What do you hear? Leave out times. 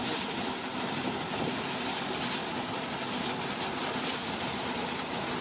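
Paddy combine harvester running, a loud, steady engine-and-machinery noise that holds at a constant level throughout.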